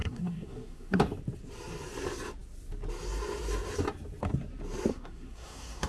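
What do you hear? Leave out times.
Cables being handled and pulled through a plastic enclosure.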